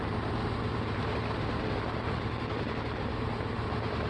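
A steady low engine drone running at an even pitch and level.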